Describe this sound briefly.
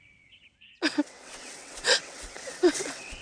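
Birds chirping faintly.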